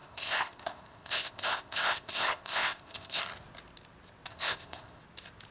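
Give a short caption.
A Border Collie's claws raking across an abrasive scratch pad, filing her nails down.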